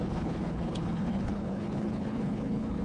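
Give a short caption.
Small-block V8 of a 1986 Chevy K-10 pickup running under steady road noise, heard from inside the cab.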